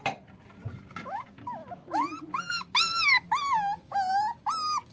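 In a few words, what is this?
puppy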